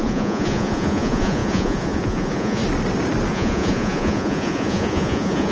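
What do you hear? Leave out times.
Air Tractor AT-602 crop-duster in flight: steady turboprop engine and propeller noise mixed with heavy wind rush over the wing-mounted camera.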